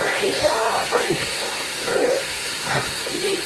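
A person's wordless vocalizing in short bursts over a faucet running into a bathroom sink.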